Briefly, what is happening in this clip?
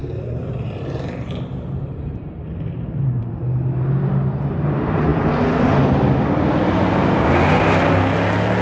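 Cars racing under hard acceleration.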